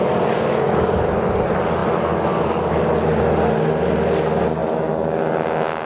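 A formation of four propeller-driven aerobatic aircraft flying past low, their engines running together in a loud, steady sound whose pitch begins to slide near the end as they pass.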